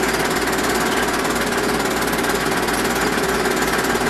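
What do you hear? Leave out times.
Film projector running, its mechanism making a steady, even clatter while old home-movie film is projected.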